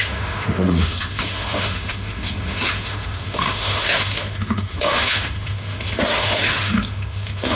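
Hands mixing small fish with a wet masala in an aluminium pot: irregular wet squelching and rustling, with now and then a click of the hand against the pot.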